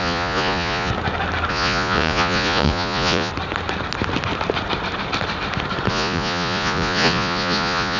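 Steady rain with irregular raindrop taps close by, over the distant sound of two steam locomotives working as they approach.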